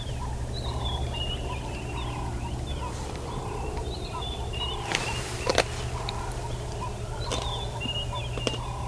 The sounds of a group of 3 lions eating the bones of an Impala antelope. recorded from a game viewing vehicle with EM172 capsules concealed in my "beanie" to a Sony ICD-UX512.